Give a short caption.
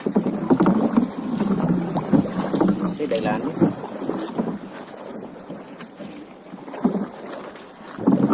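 A wooden paddle working the water beside a small wooden boat, with a few sharp knocks against the hull, and a man's voice talking at times.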